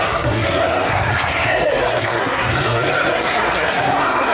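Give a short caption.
Live basketball game in an echoing gymnasium: the ball bouncing on the hardwood court in repeated thuds, under a steady mix of shouting players and spectators.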